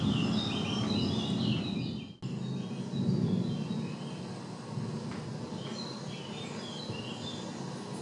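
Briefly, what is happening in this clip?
A steady low rumble with short high chirps scattered over it.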